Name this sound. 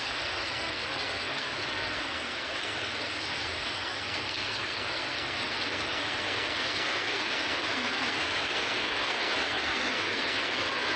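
ambience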